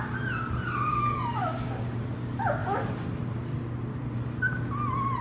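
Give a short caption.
Lab-mix puppies whimpering and yipping as they play.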